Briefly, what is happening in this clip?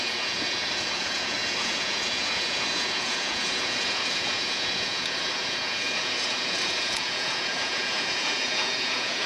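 Loaded crude-oil tank cars of a freight train rolling past, their steel wheels on the rails making a steady hiss.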